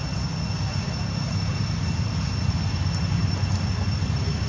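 Steady low mechanical drone, like a motor running, with a thin steady high whine over it.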